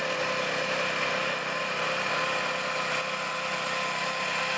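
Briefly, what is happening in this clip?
California Trimmer 25-inch reel mower's Honda GX160 single-cylinder four-stroke engine running steadily while mowing.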